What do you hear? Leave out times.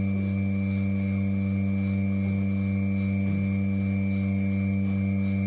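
Milking machine running: a steady electric hum from its vacuum pump while the teat cups are on a cow's udder.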